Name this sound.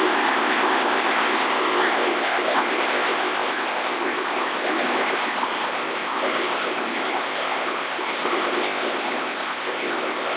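ambient noise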